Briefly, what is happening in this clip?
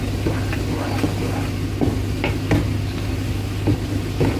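Garlic cloves sizzling steadily as they fry in hot mustard oil, stirred with a wooden spatula that scrapes and knocks against the pan in irregular sharp clicks.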